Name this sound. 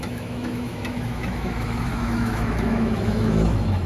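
spatula on griddle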